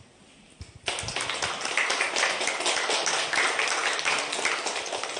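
Audience applauding after a talk. The applause starts about half a second in and dies away near the end.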